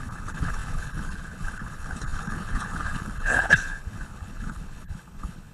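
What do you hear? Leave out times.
Mountain bike rolling down a rocky dirt singletrack: tyres on loose gravel and the bike's frame rattling.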